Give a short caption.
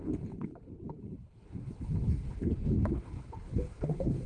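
Muffled underwater sound of a camera in its waterproof housing: a low rumble of moving water with knocks and clatters from a snorkeler kicking and the housing being handled.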